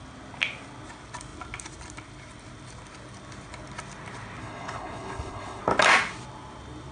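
Handling noises from hands working with small craft parts (a plastic toy nose and a glue tube): a sharp click about half a second in, a few faint ticks, and a brief loud rustle about five and a half seconds in.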